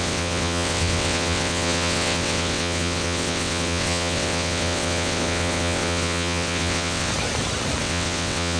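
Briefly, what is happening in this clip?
Strong monsoon rain falling steadily on a paved courtyard and trees: a dense, even hiss of drops splashing on wet paving.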